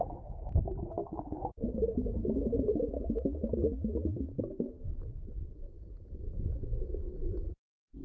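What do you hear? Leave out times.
Water sloshing and gurgling around a camera held underwater, muffled, with scattered sharp clicks.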